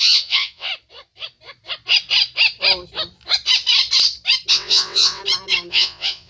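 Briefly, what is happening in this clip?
Baby macaque squealing.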